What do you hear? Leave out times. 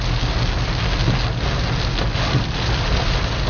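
Heavy rain pelting a car steadily, over a constant low rumble of the car's engine and road noise.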